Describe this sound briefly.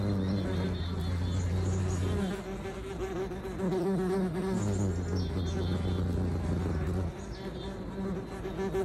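Yellowjacket wasp buzzing its wings close to the microphone: a steady hum that swells louder several times.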